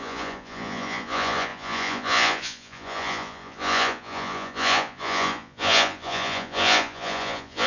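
Handsaw cutting off the end of a wooden board: rasping back-and-forth strokes, lighter and quicker at first, then full strokes about once a second.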